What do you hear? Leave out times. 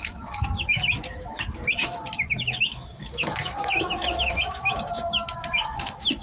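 A brooder full of broiler chicks peeping, many short high cheeps overlapping in a continuous chorus, with scattered light clicks.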